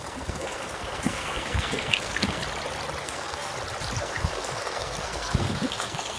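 Floodwater rushing across a submerged road and spilling over its edge. It makes a steady splashing sound like a small weir.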